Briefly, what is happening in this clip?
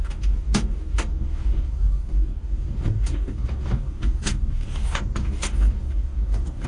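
1970 Chevy C10's straight-six engine running steadily at idle, heard from inside the cab, with scattered clicks and knocks from the cab.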